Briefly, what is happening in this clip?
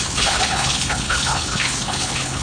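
A garden hose sprays water onto a dog's wet coat and the patio paving: a continuous hiss with irregular splashes.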